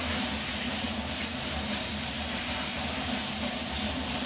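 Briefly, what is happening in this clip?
Steady hiss of squid fried rice sizzling and steaming in a hot wok.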